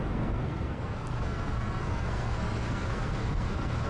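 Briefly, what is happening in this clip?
Steady low rumble and hiss of wind and water on an open skiff, with wind buffeting the microphone.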